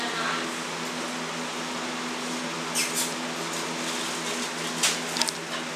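Steady machine hum with an even hiss, like an air conditioner or fan running in a small room, with a few brief clicks in the second half.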